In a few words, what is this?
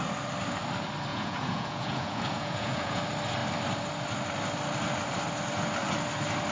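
tractor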